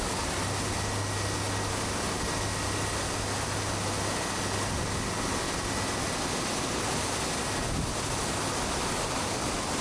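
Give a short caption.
Weir water roaring in steady white-water turbulence.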